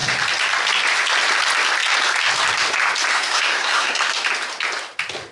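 Audience applauding at the end of a talk: a dense patter of many hands clapping that starts at once, holds for about five seconds and fades out near the end.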